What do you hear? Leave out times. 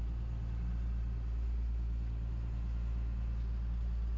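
A fishing boat's engine running at a steady drone, heard from inside the wheelhouse.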